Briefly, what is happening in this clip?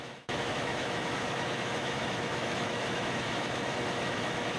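Cummins ISX15 inline-six diesel truck engine idling steadily, heard close to the engine, with a steady hum.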